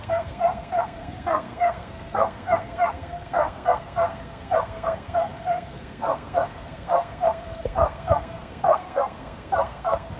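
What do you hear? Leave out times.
Estonian hound giving tongue on a hare's trail.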